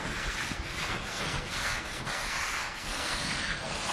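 Repeated rubbing strokes on a hard surface, each swelling and fading over roughly a second.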